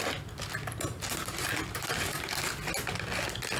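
Thin clear plastic snack bag crinkling and rustling in irregular crackles as fingers rummage inside it among small rice crackers.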